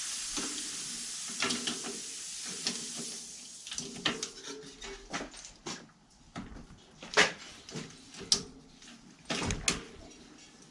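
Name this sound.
bicycle tools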